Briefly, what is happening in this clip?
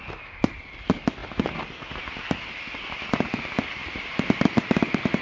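A fireworks display of aerial shells bursting in rapid succession, many sharp bangs one after another.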